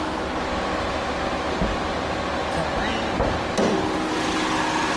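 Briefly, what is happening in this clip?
A 2009 Chevy Cobalt's four-cylinder engine idling with a steady hum while its hood is released and lifted.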